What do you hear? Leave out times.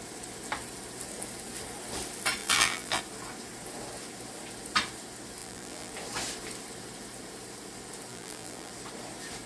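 Banana fritters frying in oil in a pan, a steady sizzle.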